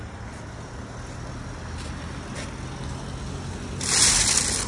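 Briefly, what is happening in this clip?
Street traffic.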